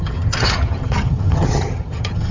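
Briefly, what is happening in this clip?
Aluminium furler foil extrusions clicking and knocking against each other as they are handled and fitted together, over a low rumble that swells a couple of times.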